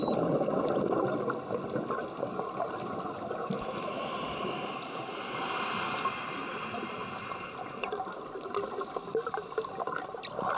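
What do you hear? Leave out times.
Scuba regulator breathing, recorded underwater.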